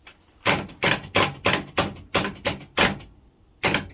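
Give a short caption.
Gottlieb Big Indian pinball machine's score reel stepping up ten points at a time.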